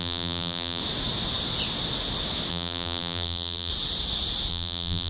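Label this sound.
bulbul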